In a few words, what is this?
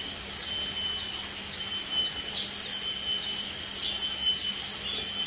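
insect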